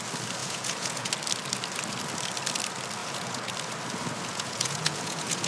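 Steady crackling hiss, full of small irregular clicks.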